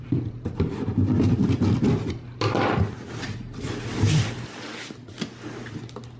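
A cardboard shipping box being handled on a wooden table: a couple of knocks, then scraping and rustling of hands and cardboard, with two longer hissing scrapes in the middle.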